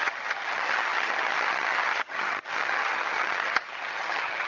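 Audience applauding, steady clapping from many people.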